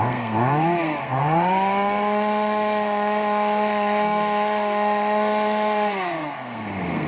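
Mitsubishi TB26 brush cutter's 26 cc two-stroke engine revved by hand from idle: two quick blips, then held steady at high speed for about four seconds before dropping back to idle.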